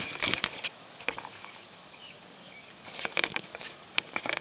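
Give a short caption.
Handling noise from a handheld camera being adjusted and steadied.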